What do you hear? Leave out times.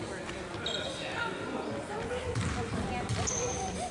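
Basketball bouncing on a hardwood gym floor amid indistinct chatter of players and onlookers, all ringing in the large gymnasium, with a few short high squeaks.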